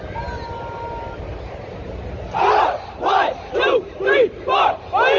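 A group of voices shouting together in unison six times, about two shouts a second, starting about two seconds in, over a steady low background hum.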